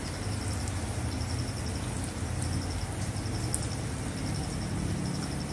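Sliced red onions frying gently in oil in a pan, a soft steady sizzle over a low hum. Across it runs a high, rapidly pulsed chirping in short trains about once a second.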